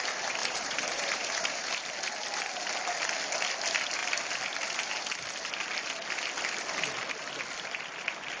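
Large street crowd applauding: a dense, continuous patter of clapping that eases slightly toward the end.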